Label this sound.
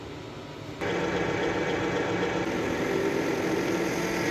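hacksaw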